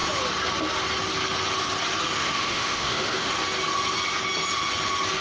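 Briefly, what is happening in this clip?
Sawmill log band saw running as a log is fed through it on the carriage: a constant, even hiss with a faint steady tone.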